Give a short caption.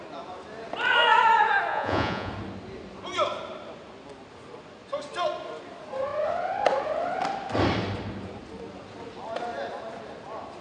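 Taekwondo sparring.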